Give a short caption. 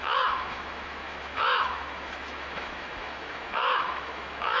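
A crow cawing.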